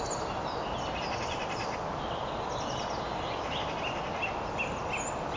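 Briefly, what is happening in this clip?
Many small songbirds singing and calling over a steady drone of distant motorway traffic.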